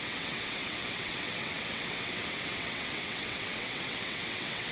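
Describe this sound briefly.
Twin jet engines of a MiG-29K at takeoff power with afterburners lit, heard from a camera mounted beneath the aircraft between the engines.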